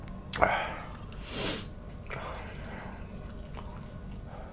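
A man sniffing and breathing hard through nose and mouth: three short noisy breaths in the first three seconds, the brightest a sharp hiss about one and a half seconds in.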